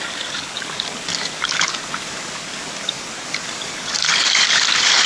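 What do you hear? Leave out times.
Waterfall plunging into its rock pool, heard from right in the spray. First come scattered crackling splashes.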